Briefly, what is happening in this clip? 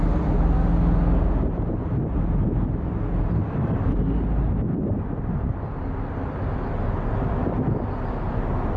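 Passenger ferry's engines running with a steady low drone, mixed with wind rushing over the microphone and the churn of the wake.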